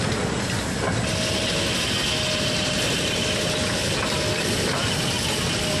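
Case steam traction engine running as it drives off, with a steady hiss of steam coming in about a second in.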